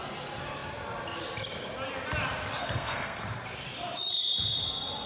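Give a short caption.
Basketball game in an echoing indoor hall: the ball bouncing on the court, short high squeaks, and players' voices.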